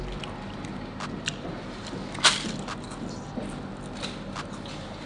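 A crisp pappadam being broken and crunched while eating, with scattered crackles and one sharp, loud crack about two seconds in.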